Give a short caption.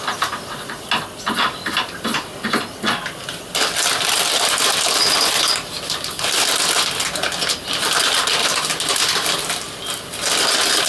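Clear plastic bag of sofa casters crinkling and rustling as it is handled, in several bursts.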